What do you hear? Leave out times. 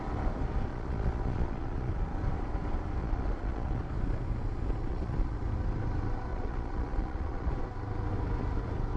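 Royal Enfield Himalayan's 411 cc single-cylinder engine running at a steady cruise, its faint note drifting a little in pitch, under a heavy low rumble of wind on the microphone.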